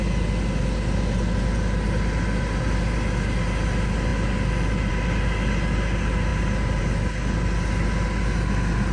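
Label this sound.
engine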